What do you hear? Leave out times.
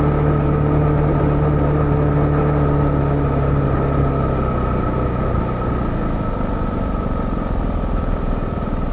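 Motorized bicycle's motor running steadily while riding in street traffic.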